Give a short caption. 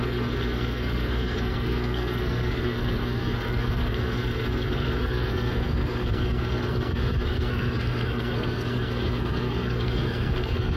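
Steady low hum of an idling vehicle engine.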